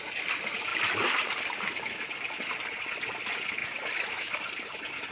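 Shallow creek water running and trickling, with splashing as hand nets are worked through it; the water sound peaks about a second in.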